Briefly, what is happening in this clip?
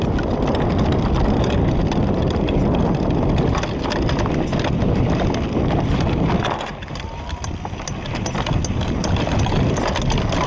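Downhill mountain bike rolling fast over a rough dirt and gravel trail, heard from a camera mounted on the rider: a constant rattle and clatter of the frame, chain and tyres over bumps, over a low rumble.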